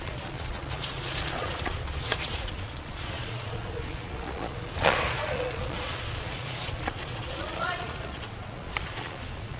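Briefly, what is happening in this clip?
Outdoor ambience of indistinct background voices, with dry leaf litter crackling and rustling in short clicks, a steady low hum, and two brief high chirps.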